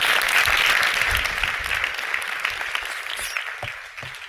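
Audience applauding, dying away over about four seconds.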